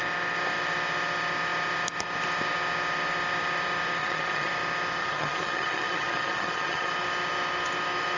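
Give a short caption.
Enerpac hydraulic power unit of a Parker 83C-001 hose crimper running steadily through a crimp cycle, a continuous machine hum with several fixed tones.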